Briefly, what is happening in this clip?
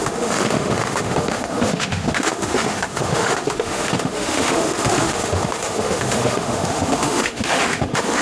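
Skateboard wheels rolling over rough asphalt and concrete, with frequent sharp clacks from the board throughout.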